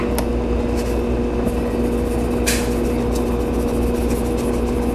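Steady low electrical hum in a kitchen, with a couple of faint clicks near the start and one short hiss about halfway through as salt is poured into the simmering fish broth.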